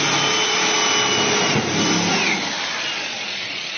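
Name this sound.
electric drill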